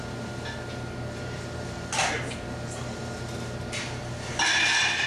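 Kitchen cookware being handled at a counter: a short clatter about two seconds in and a louder, longer clatter near the end, over a steady room hum.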